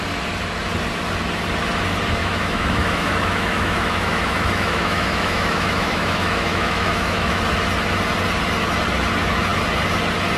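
Steady hum of running machinery with an airy rush over it, growing slightly louder about one and a half seconds in.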